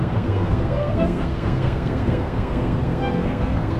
There are lots of boats on Rasinovo waterfront. Once in the evening I walked around and one boat just sailed away. It was like a movie scene. The boat band started to play, it was already past the sunset and one of the last warm days. The boat was almost empty. Just a few bored men in suits, the wind in their hair. The moment just before the boat blare is magic.
18 September 2009